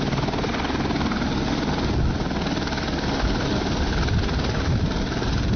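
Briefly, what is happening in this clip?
Single-engine light helicopter approaching to land, a steady rotor and turbine drone.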